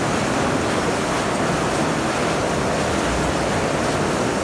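Steady wash of water splashing from several swimmers sprinting freestyle down a pool.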